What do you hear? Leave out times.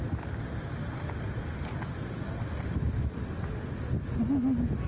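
Wind buffeting a phone's microphone: a loud, uneven low rumble.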